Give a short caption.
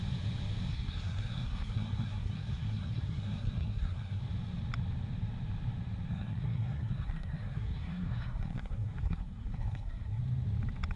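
A car driving along a highway, heard from inside the cabin: a steady low rumble of engine and road noise.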